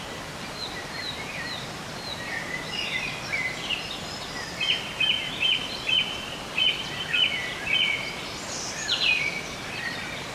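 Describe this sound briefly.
Wild birds calling and singing: scattered short whistles and chirps.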